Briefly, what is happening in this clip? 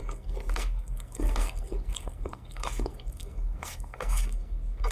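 A person chewing a meal of spicy chicken gizzard gravy, rice and lettuce salad, with wet mouth sounds and many short, crisp crunches.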